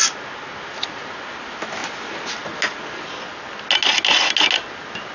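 A few short clicks, then a hobby servo on a pen plotter's pen lift moving the brush pen, heard as a buzzing burst just under a second long about four seconds in.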